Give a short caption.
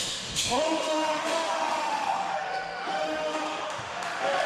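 Basketball game in a gym: a ball being dribbled and bouncing on the hardwood floor, echoing in the large hall, with players' voices calling out over it.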